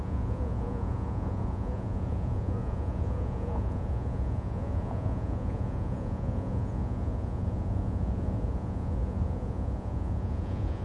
top of hill inside city, distant skyline sounds spring time
top of the archery hill in prague 4, recording the skyline of the city using the a-b stereo microphone technique
spring, hill, afternoon, skyline, city, outdoor, nature, town, prague, field-recording